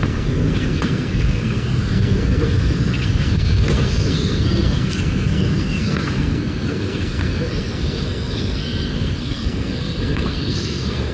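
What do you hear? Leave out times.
Steady outdoor background noise.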